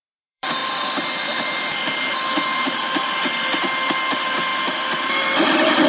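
Snapmaker 3D printer running a print: its stepper motors whine steadily, with regular low pulses as the toolhead and bed move. It starts after about a second of silence and gets a little louder near the end.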